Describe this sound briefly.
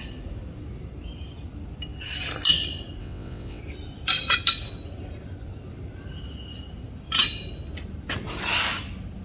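Steel clanking as a twisting wrench is set on a red-hot square bar held in a bench vise and turned.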